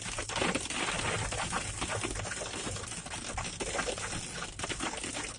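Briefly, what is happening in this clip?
Hail striking a car's roof and windshield, heard from inside the car: a dense, continuous clatter of hard ticks.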